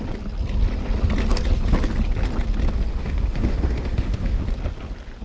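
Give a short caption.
Mountain bike riding fast down a rooty, rocky dirt trail: tyres rolling over roots and stones, with clicks and rattles from the bike and heavy wind rumble on the camera microphone.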